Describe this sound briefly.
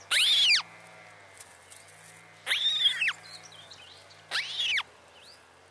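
Newly hatched white stork chick calling.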